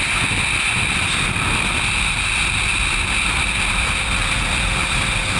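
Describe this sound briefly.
Steady wind rush on a motorcycle-mounted camera at highway speed, mixed with the drone of several motorcycle engines riding in a group.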